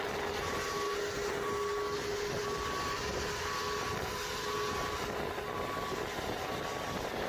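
Boat travel lift's warning alarm beeping about once a second over the steady running of its engine, as it moves a boat in its slings.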